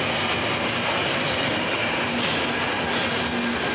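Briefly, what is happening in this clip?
London Underground Northern line train running at the platform: a loud, steady rumble of wheels on rail with a high whine over it.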